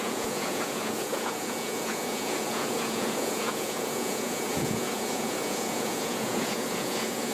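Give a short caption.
High-pressure dog blower dryer running, a loud steady rush of air driven through a husky's thick coat to force the undercoat out.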